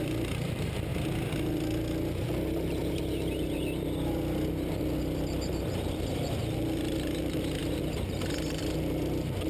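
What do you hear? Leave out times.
Go-kart's small engine running hard, heard onboard over a steady low rumble.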